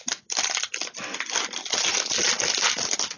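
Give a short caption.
The wrapper of a 2020-21 Panini Donruss basketball card pack being opened and crumpled in the hands.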